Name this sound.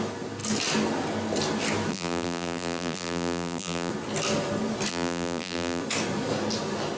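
clicks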